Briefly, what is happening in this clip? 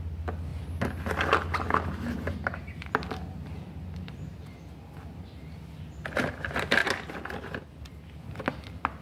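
Hands shifting black sapote seeds about in a pot of damp coco peat: the seeds click against each other and the pot.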